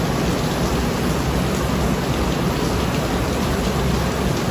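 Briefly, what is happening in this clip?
Steady rain falling on the carport roof overhead and the houses around it, an even hiss with single drops heard striking close by.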